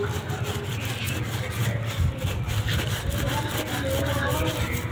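Rolling pin rolling and rubbing over crumbly jaggery on a plate as it is pressed flat for gur barfi, a steady rough rubbing.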